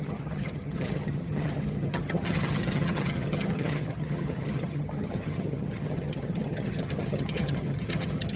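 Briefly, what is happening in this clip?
Car running slowly over a rough, rocky dirt track: the engine gives a steady low hum, with frequent irregular clicks and knocks from stones and gravel under the tyres and the body rattling, heard from inside the cabin.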